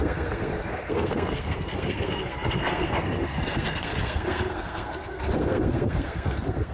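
Diesel engines of a dump truck and a tracked excavator running, with wind buffeting the microphone in gusts, strongest about five and a half seconds in. A single short knock comes about a second in.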